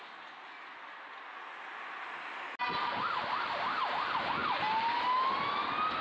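Police car siren: a fast yelp of rapid up-and-down sweeps, about two a second, that changes into a slow rising wail. It comes in suddenly about three seconds in, after a steady rush of traffic noise.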